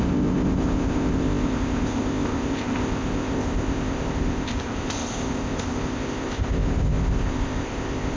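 A steady low hum, with a few faint short rustles or clicks about two and five seconds in.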